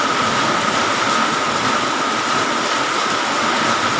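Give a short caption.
Heavy rain falling steadily, an even hiss with a steady tone running through it.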